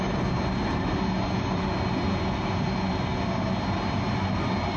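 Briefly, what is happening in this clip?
JR East E129 series electric train running at a steady speed: continuous rumble of wheels on rail with a steady low hum and a faint high tone.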